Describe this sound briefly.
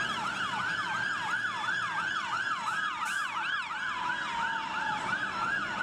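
Sirens of UK fire engines and an ambulance on a blue-light turnout.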